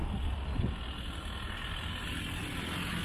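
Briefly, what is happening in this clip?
A truck passing close by.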